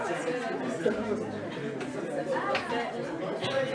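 Audience chatter: many people talking at once in a hall, overlapping voices with no single clear speaker.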